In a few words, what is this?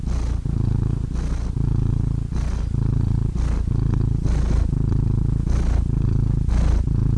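cat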